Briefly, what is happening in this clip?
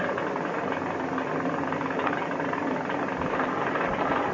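Ski lift station running: a steady mechanical hum and rumble from the turning bullwheel and haul rope.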